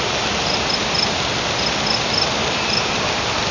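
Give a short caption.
Insects chirping.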